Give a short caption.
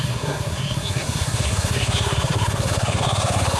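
A small engine running with a fast, even pulse, getting steadily louder, with a few faint bird chirps over it.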